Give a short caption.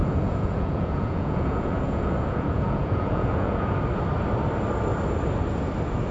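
Airliner jet engine noise.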